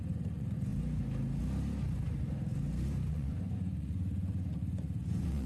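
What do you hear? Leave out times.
GY6 150cc single-cylinder four-stroke go-kart engine running.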